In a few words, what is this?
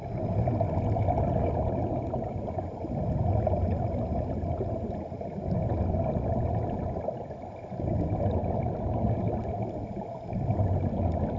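underwater bubbles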